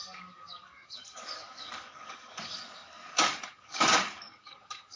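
A large metal basin clattering against a stack of metal pans as it is pulled off a wooden cart: two loud metallic scrapes a little over half a second apart, the second one longer.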